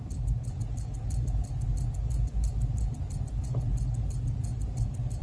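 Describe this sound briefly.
Vintage Gruen Precision 17-jewel mechanical watch movement (Uhrwerke FE 140-2) running with its caseback off, giving a faint, rapid, even ticking. A low rumble from the hand-held recording lies underneath.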